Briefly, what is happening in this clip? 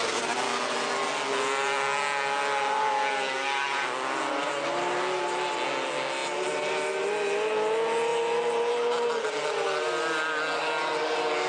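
Several 270cc microsprint race cars' single-cylinder engines running flat out together.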